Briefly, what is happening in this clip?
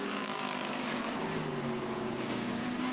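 GT3 race car engines at racing speed, rising and falling in pitch through gear changes as the cars pass one after another.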